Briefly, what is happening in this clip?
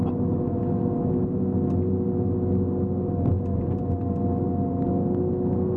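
Feller buncher's diesel engine and hydraulics running steadily under load, with its disc-saw felling head working at a tree.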